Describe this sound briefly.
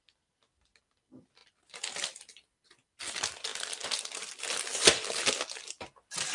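Plastic packaging crinkling and rustling in bursts as CGC-graded comic slabs are handled and unpacked.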